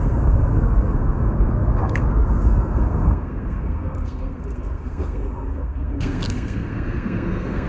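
Steady low rumble of wind buffeting the camera microphone outdoors, with a few short sharp clicks near the start, about two seconds in and around six seconds in.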